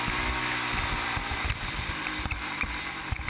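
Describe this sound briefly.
Sport ATV engine running as it is ridden along a gravel road, its pitch climbing and dropping again and again as the throttle is opened and eased. Heavy rumble from wind and the rough road on the mounted camera, with scattered knocks and rattles.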